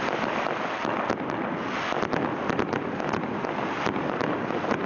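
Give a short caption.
Fireworks crackling and popping continuously, a dense run of rapid sharp cracks over a steady rushing noise.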